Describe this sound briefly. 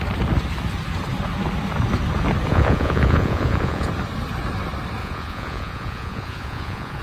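Heavy truck running, a rough low rumble that swells and eases, with brief hissing noises here and there.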